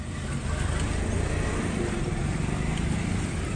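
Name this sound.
vehicle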